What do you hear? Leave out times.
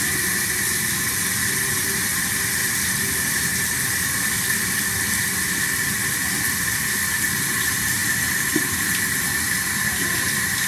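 Bathroom sink tap running steadily into the basin during tooth-brushing.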